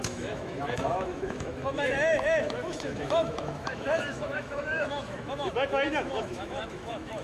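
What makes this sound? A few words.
football players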